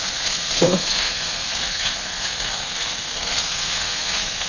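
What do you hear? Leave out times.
Marinated chicken pieces sizzling steadily in a stainless steel frying pan over a gas flame as they are half-cooked, stirred with a spatula.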